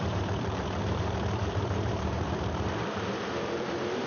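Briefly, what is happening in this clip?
Two no-prep drag cars' engines running loud and steady at the starting line.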